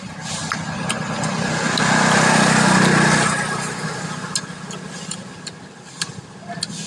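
A motor vehicle passing by: its engine hum and road noise swell to a peak about two and a half seconds in and fade away. Several sharp clicks and crunches come from fried chicken being bitten and torn apart by hand.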